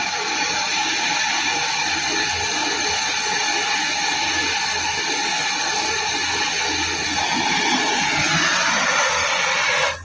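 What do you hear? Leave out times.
Butane canister torch flame hissing steadily while brazing a copper pipe joint.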